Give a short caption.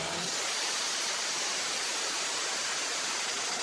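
Turbocharged Mazdaspeed3 four-cylinder on a chassis dyno in a full-throttle pull.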